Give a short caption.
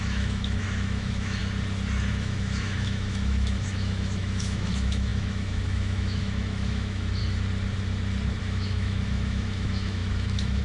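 A steady low mechanical rumble, with faint scattered ticks of cats crunching dry kibble.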